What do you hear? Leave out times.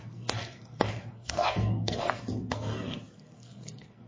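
Metal spoon mashing and stirring soft, well-cooked ven pongal (rice and moong dal porridge) in a metal pot: wet squelching and scraping, with irregular sharp clinks of the spoon against the pot.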